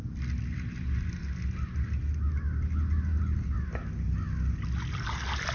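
A hooked largemouth bass splashing and thrashing at the water's surface on the line, starting about four and a half seconds in, over a steady low rumble. Before it, a run of short falling chirps repeats about three or four times a second.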